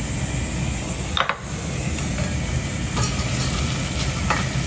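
Food frying in a pan: a steady sizzle, with a few light clicks of a utensil against the pan.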